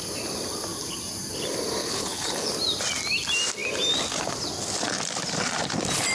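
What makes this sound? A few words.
plastic sack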